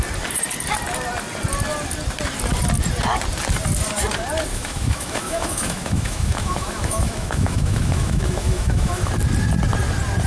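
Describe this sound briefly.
A ridden donkey's hooves clopping on a dirt road in irregular steps at a walk.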